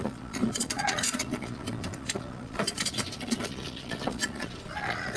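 Irregular metal clinks and ticks of a wrench working the table saw's arbor nut against the Avanti Pro dado stack's blades and chippers as the nut is tightened to lock the stack.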